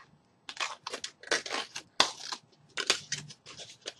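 A small paper envelope being handled and opened by hand: a run of short paper rustles and crinkles that starts about half a second in.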